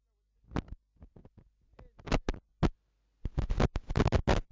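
A man's voice through a microphone on a damaged recording: his speech comes through as short, chopped bursts broken by sudden dropouts, over a faint low hum.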